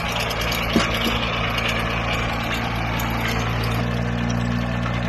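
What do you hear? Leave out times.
John Deere tractor engine running steadily while pulling a sickle bar mower through tall grass.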